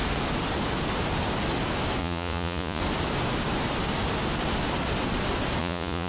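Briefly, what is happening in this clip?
Steady pink noise used as a headphone test signal.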